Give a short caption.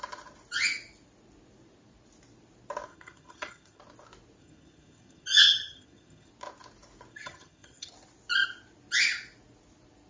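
Cockatiel pecking and prying at the plastic lid of a peanut can, making irregular sharp taps and clicks, with short chirps now and then.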